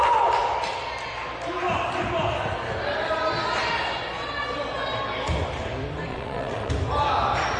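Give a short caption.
Dodgeballs bouncing and thudding off the gym floor and walls in repeated sharp hits, with players shouting, all echoing in a large gymnasium.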